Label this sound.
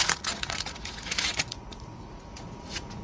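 booster pack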